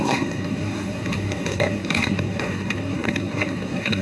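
Head of a stainless-steel whipped-cream siphon being screwed onto the bottle: a few faint, scattered clicks and ticks of the parts meeting.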